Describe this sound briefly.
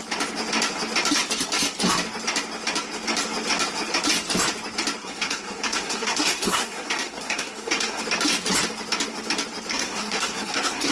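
Associated 1.75 hp air-cooled hit-and-miss engine running: a steady, rapid mechanical clatter.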